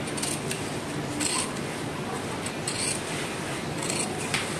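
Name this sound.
scissors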